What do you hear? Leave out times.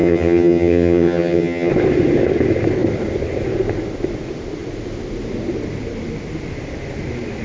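H0 model train running along the track, heard from a camera riding on the locomotive: a steady running noise from the motor and wheels on the rails.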